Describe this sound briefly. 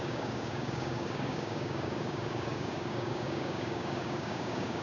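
Steady low drone of a running motor, its pitch holding constant, over a wash of outdoor noise.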